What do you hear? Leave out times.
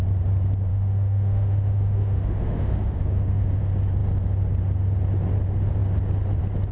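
Cammed 2011 Cadillac CTS-V wagon's supercharged 6.2 L V8 running through a catless exhaust with Borla XR1 mufflers: a loud, deep drone while the car cruises at low speed.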